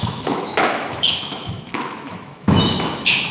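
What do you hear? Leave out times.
Squash rally.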